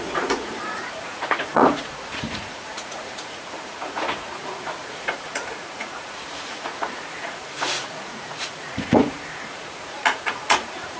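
Small metal clicks and taps of hand tools on a small screw and nut in a metal frame, with a louder knock about one and a half seconds in and another late on.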